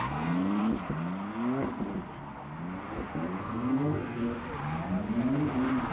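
Car engine revved hard again and again while drifting, its pitch climbing and falling back about once a second, over continuous tyre noise.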